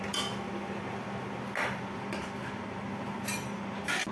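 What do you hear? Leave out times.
A kitchen utensil knocking and clinking against a cooking pot.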